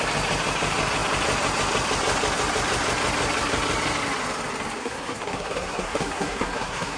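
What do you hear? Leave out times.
Antique tractor engine running steadily with a low, pulsing note.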